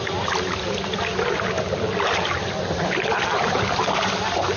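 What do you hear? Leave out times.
Kayak paddle strokes in the water: short, irregular splashes and drips, over a faint steady low hum.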